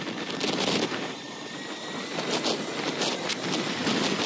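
Wind gusting over the microphone with rushing road noise from a moving vehicle at speed.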